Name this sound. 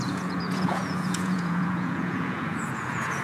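landing net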